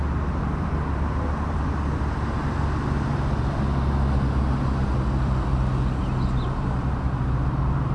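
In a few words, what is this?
engine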